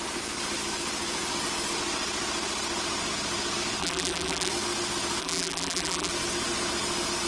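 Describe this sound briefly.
Sawmill band saw machinery running steadily: a constant engine-like drone with a thin high whine over it, unchanging throughout.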